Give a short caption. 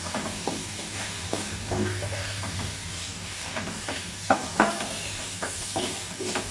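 Shrimp, garlic and onion sizzling in a hot wok-style pan while a wooden spatula stirs and scrapes them. The stirring comes in spells of quick scrapes and knocks against the pan.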